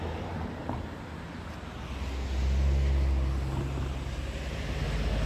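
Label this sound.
vehicle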